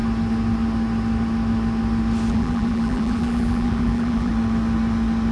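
Steady electrical hum with a low rumble and faint hiss of room noise.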